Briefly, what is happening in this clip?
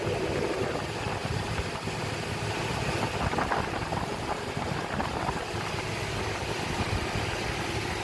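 New Holland TS6.125 tractor's diesel engine running steadily while subsoiling, with a steady drone.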